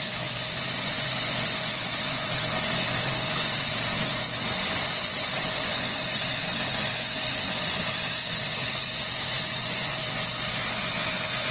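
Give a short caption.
Kazan Ansat helicopter's twin turboshaft engines running on the ground with the main rotor turning: a steady turbine whine over hiss, with no change in pitch or level.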